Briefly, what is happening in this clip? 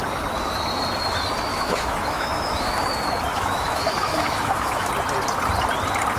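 Steady trickle of running water, with a small bird giving short, high arching calls again and again over it and a couple of sharp clicks.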